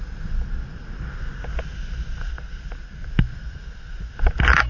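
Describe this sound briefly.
Skis hissing steadily over snow during a fast descent, with wind rumbling on the camera microphone.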